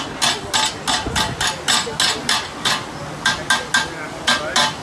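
Blacksmith's hammer striking metal on an anvil in a steady rhythm, about three to four blows a second, each with a short metallic ring, with a brief pause about three seconds in.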